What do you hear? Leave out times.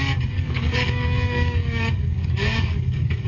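Folkrace car's engine heard from inside the cabin while racing on dirt, repeatedly revving up and dropping back as the driver accelerates and lifts, over a heavy constant rumble.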